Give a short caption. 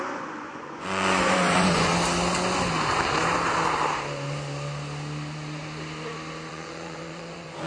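Fiat 125p rally car's engine revving hard under load, its pitch dropping sharply several times as it shifts gear or lifts off for corners.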